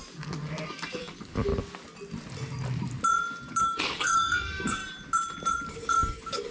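Sheep bells ringing and clinking as the flock moves and feeds, starting about three seconds in and growing louder near the end, with a few low sheep bleats earlier.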